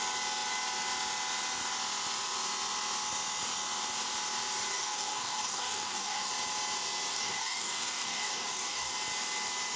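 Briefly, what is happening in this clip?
Motorised circular stone-cutting saw running with a steady whine.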